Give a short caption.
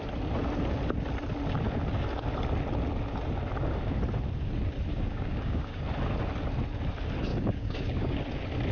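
Wind rushing over the microphone and knobby tyres rolling over a dirt trail on a GT Avalanche hardtail mountain bike, with scattered clicks and rattles from the bike.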